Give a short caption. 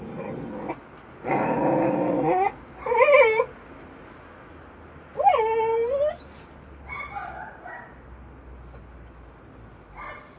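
A dog whining and yelping in a string of separate high cries that bend up and down in pitch.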